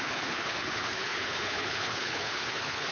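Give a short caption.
A Paris Métro MP59 rubber-tyred train pulling out of the station, its tyres and running gear making a steady rushing noise.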